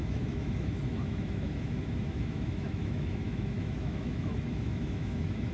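Steady, low-pitched cabin noise inside a Boeing 737-800, from its CFM56-7B turbofan engines and the airframe, even in level throughout.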